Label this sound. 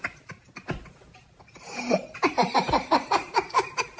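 laughter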